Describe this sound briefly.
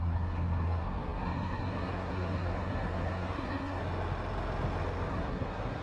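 John Deere 7810 tractor's six-cylinder diesel engine running steadily with a deep engine note.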